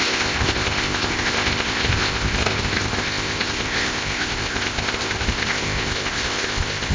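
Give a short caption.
Heavy rain falling onto floodwater and pavement, a steady dense hiss.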